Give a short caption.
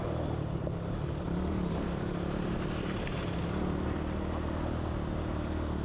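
ATV engine running at a fairly steady pitch while riding, with wind noise on the microphone.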